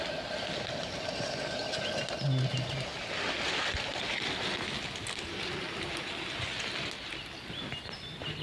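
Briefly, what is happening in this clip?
A bird sings a high, quick descending trill.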